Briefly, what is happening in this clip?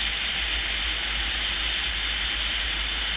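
Airflow rushing past a camera mounted on the landing-gear leg of a Cessna 150E in flight: a heavy low wind rumble throughout.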